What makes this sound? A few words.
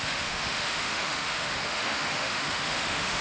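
ocean waves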